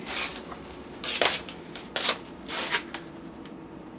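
Leftover pasta being moved from a plastic food container onto a plate: a few short scraping, rustling handling noises, the first a sharper click.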